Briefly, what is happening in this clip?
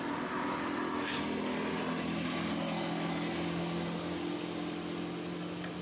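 A motor vehicle's engine passing by on a road.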